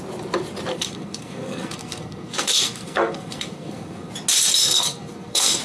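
Quick-grip bar clamps being released and set aside, with several short clatters and clinks. The longest and loudest, about half a second, comes about four and a half seconds in.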